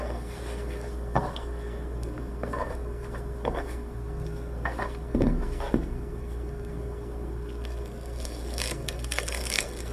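A chef's knife cutting lengthwise through leeks on a wooden cutting board, heard as scattered short crisp cuts with the rubbing and tearing of leek layers being split apart, coming more often near the end. A faint steady hum sits underneath.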